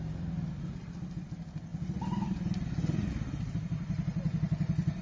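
Small motorcycle engine running at low speed with a rapid, even pulsing beat, growing louder over the last few seconds as the bike rides closer.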